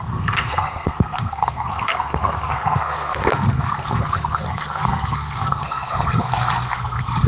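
Water trickling and dripping in a small channel dug in mud, with a few sharp wet slaps and clicks from hands packing mud around a plastic grille. The loudest pair of clicks comes about three and a half seconds in.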